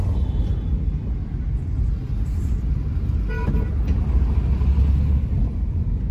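Steady low road and engine rumble of a car driving through city traffic, heard from inside the cabin, with one short car-horn toot about three and a half seconds in.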